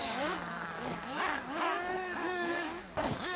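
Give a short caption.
Several radio-controlled cars racing on a dirt track, their small engines revving up and down over one another.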